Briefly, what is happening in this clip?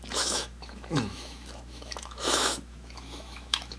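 A person biting into and chewing a crisp-crusted Domino's pepperoni pan pizza, with crunches and wet mouth clicks.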